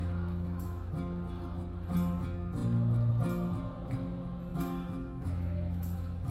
Zhongzheng, Taipei City, Taiwan - Nuclear protest songs
Nuclear protest songs, Protest, Hakka singer, Zoom H4n+ Soundman OKM II